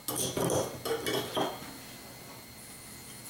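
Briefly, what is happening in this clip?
Small wire-mesh sifter of flour tapped against a metal mixing bowl in sharp clicks, with a stretch of a spoon scraping flour through the mesh.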